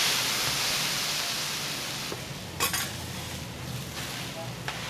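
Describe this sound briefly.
Food frying on a hot okonomiyaki teppan griddle.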